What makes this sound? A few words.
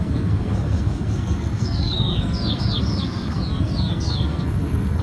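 bird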